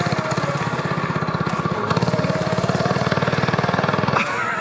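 Small Predator single-cylinder engine running steadily under throttle as it pulls a drift trike, a fast even firing beat; the sound drops off somewhat near the end as the trike moves away.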